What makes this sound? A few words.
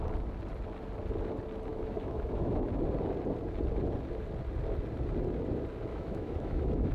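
thunderstorm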